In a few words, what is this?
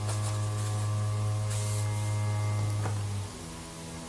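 hum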